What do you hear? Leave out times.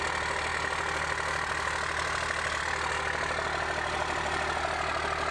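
First-generation Dodge Ram 250's 5.9-litre Cummins 12-valve turbo diesel idling steadily with a diesel rattle, still cold shortly after a start-up following weeks of sitting in freezing weather.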